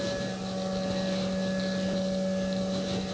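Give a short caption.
Steady electrical hum made of a low tone with several higher steady tones above it, with faint scattered clicks.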